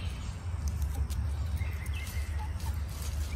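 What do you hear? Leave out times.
A flock of hens clucking now and then as they peck and feed, over a low steady rumble.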